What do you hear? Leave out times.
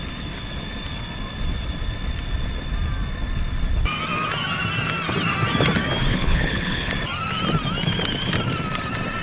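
Electric drive motors and gearboxes of a 24V ride-on toy Toyota Hilux whining at a high, steady pitch as it drives, the pitch shifting a few times, over the low rumble of its plastic wheels rolling on pavement.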